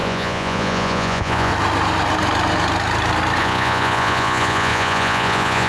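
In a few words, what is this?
tractor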